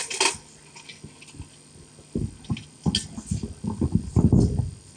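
Handling noise on a microphone: a few sharp clicks at the start, then scattered low thumps and rumbles, and a loud click near the end.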